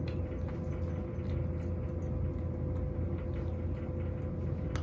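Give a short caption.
A cat eating dry kibble from a ceramic bowl: scattered small clicks and crunches, heard over a steady low hum.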